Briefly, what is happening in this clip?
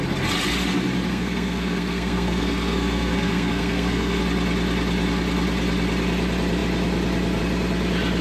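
Scania 111's six-cylinder diesel engine running steadily, heard from inside the cab.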